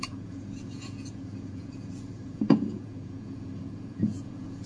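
Small clear-acrylic-cased circuit board being handled: faint plastic clicks, one sharper knock about two and a half seconds in and two softer knocks near the end, over a low steady hum.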